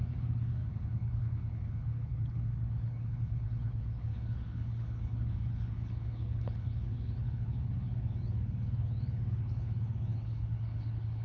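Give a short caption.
Steady low outdoor rumble.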